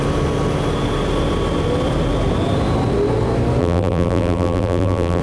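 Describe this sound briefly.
Inside a 2003 New Flyer DE40LF diesel-electric hybrid bus under way: the Cummins ISB six-cylinder diesel and Allison EP40 hybrid drive running, with a steady low rumble and a whine that rises and falls in pitch several times as the bus speeds up and slows.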